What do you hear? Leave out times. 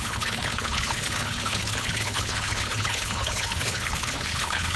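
A jet of water spraying and splashing into a tub of standing water, a steady rushing splash.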